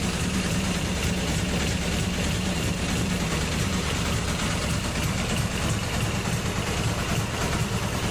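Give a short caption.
Restored 1927 Husqvarna model 180 550 cc V-twin motorcycle engine running steadily at idle.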